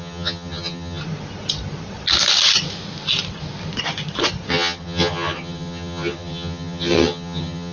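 A crisp puffed kerupuk cracker crunching: one loud crunch about two and a half seconds in, a run of smaller crackles after it, and another crunch near the end.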